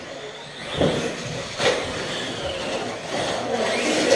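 Radio-controlled off-road cars racing on a dirt track: motors whining up and down, with sharp clacks of the cars hitting the track about a second in, just before two seconds and near the end.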